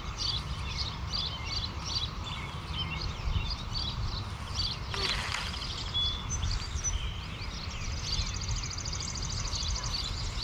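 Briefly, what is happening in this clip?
Birds chirping and singing outdoors, many short calls and a few trills, over a steady low rumble.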